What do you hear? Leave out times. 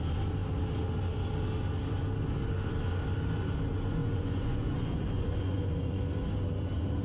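Boeing 747-200F freighter's four jet engines running at close range.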